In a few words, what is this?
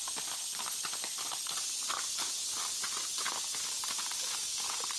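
horse hooves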